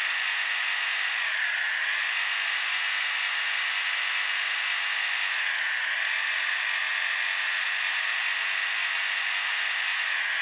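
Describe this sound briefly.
Steady high-pitched whine of a 1:32 RC crawler's stock electric motor and geartrain, heard close up from a camera mounted on the car.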